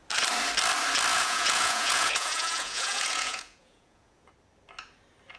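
Small cordless impact gun hammering on the 17 mm oil pump sprocket nut of a BMW M52B28 engine to undo it, running steadily for about three seconds and then stopping. A couple of light clicks follow.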